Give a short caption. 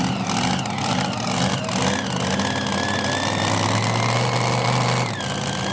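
Supercharged mini modified pulling tractor engine at full throttle under load.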